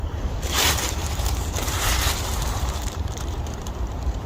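A plastic bag rustling in several soft bursts as a spoon scoops powder out of it.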